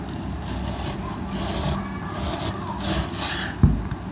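A kitchen knife sawing through partly frozen beef on a wooden cutting board: a few short rasping strokes, then a sharp knock about three and a half seconds in as the blade meets the board.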